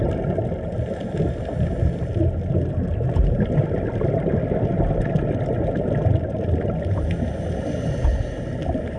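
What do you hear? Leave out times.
Muffled underwater noise picked up by a diver's camera on a reef: a steady low rushing of water with a few faint clicks.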